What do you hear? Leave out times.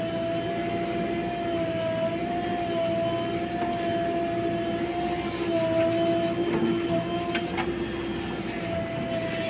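JCB 3DX backhoe loader's diesel engine running under work, a steady droning whine that wavers slightly in pitch as the backhoe arm moves, with a few short knocks.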